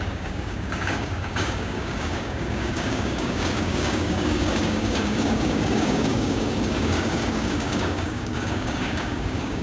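Steady rumbling background noise, like wheels rolling, with a few short knocks about a second in.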